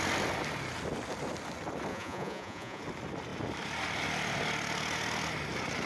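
Vehicle engine running steadily with road noise while driving a rough mountain dirt road, the engine hum easing slightly for a second or two in the middle.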